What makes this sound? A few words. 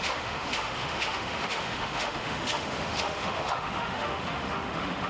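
steam train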